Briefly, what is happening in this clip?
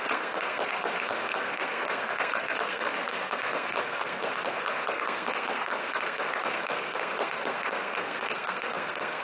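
Audience applauding: a dense patter of many hands.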